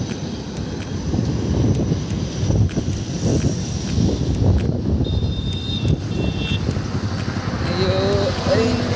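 Wind buffeting the microphone while riding along a highway, with traffic noise and a brief high-pitched tone around the middle. Near the end a voice and a motorcycle engine idling close by.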